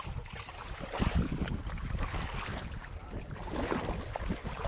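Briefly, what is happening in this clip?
Wind rumbling on the microphone with water splashing and lapping around legs wading in the shallows.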